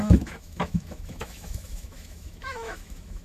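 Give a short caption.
Three-week-old puppies whimpering in a straw-bedded whelping box.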